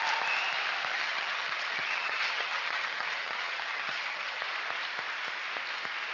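Audience applauding, many hands clapping at once, the clapping slowly dying down.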